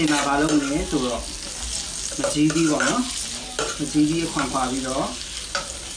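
Metal ladle stirring and scraping around an aluminium electric wok while sliced shallots and garlic sizzle in hot oil. Each stroke draws a wavering pitched scraping tone, with sharp clinks of the ladle against the pan in between.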